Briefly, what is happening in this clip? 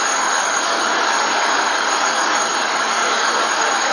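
Steady jet-turbine whine and rush from a parked Lockheed C-5B Galaxy, with a constant high-pitched whistle over it.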